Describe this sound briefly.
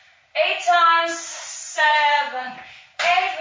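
A woman's voice.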